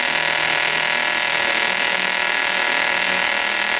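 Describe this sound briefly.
TIG welding arc from a Jasic AC/DC TIG welder, burning steadily as a bead is laid on two small plates: a continuous buzz with a fixed tone over a hiss.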